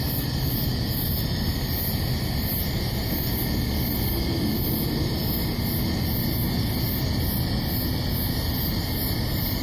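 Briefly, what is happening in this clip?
Night insect chorus.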